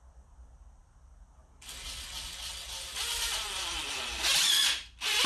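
Cordless drill driving a screw into the platform: the motor starts about two seconds in and its pitch sinks as it works, then two louder short bursts of drilling near the end.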